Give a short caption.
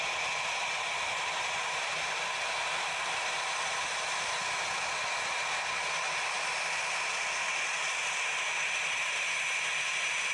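Airbus A320's CFM56 turbofan engines running at low thrust as the airliner taxis close by: a loud, steady jet whine with several high held tones over a rushing hiss.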